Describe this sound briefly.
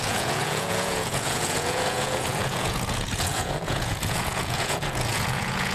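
V8 engines of full-size demolition derby cars running and revving, their pitch rising and falling again and again over a constant noisy din.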